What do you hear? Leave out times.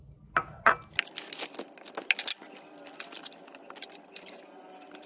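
Plastic packaging crinkling and lids clicking as glass food containers are unwrapped and handled.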